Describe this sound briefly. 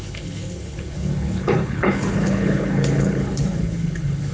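Eggs and peanuts frying in a pan, with a steady low hum under it and a few sharp taps of a metal fork on the pan.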